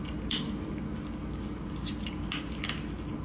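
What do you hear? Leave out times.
A kitten eating dry kibble from a bowl: small, irregular crisp crunches.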